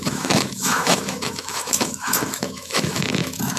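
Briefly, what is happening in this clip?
Large steel tailor's scissors cutting through kameez lining fabric: a run of irregular snips as the blades close through the cloth.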